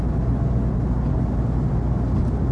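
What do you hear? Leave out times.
Steady low rumble of an N700 series Shinkansen train running, heard from inside the passenger cabin.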